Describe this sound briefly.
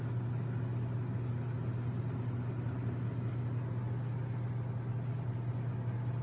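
Haier top-load washing machine running with a steady mechanical hum.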